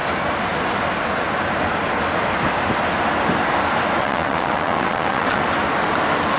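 Steady churning noise of the Blue Star Paros car ferry manoeuvring in the harbour, its propellers and thrusters stirring up heavy wash, with a few faint clicks.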